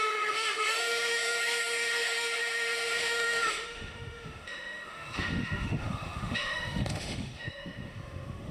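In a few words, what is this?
steam whistle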